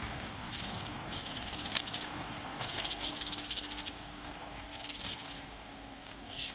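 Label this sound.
animal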